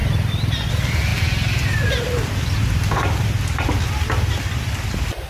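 Parakeet calls: one arching call that rises and falls, about a second in, followed by a few sharp clicks. Under them runs a steady low rumble that stops just before the end.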